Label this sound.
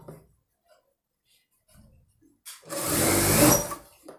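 sewing machine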